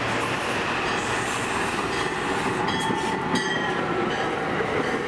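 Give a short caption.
Electric trains on the Northeast Corridor: first a steady hum from an electric train.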